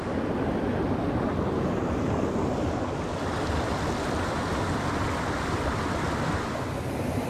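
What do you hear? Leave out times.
Rushing mountain stream cascading over granite boulders.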